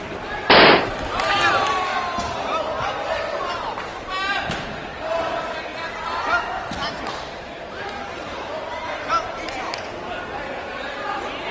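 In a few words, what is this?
kick impact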